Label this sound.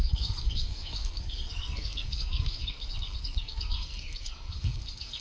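bird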